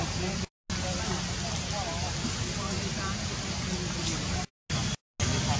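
Steady outdoor background noise, heaviest in the low end, with faint distant voices in it. The audio cuts out to silence briefly three times: once under a second in, and twice around the fifth second.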